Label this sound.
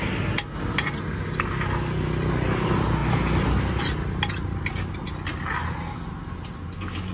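utensils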